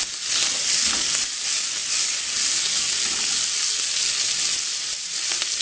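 Diced bacon sizzling steadily as it fries in a frying pan, with a spatula stirring it now and then.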